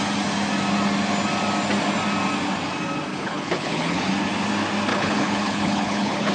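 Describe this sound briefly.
Heavy diesel earthmoving machinery, a Caterpillar excavator working with a dump truck, running loud and continuously.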